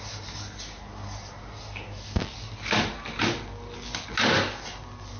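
A few short knocks and scrapes against an open plastic pedal bin as a stick toy is poked into it and flicked about, the loudest a little before the end.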